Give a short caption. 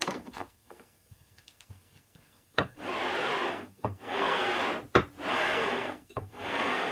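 A plywood sliding block is pushed back and forth along aluminium extrusion rails.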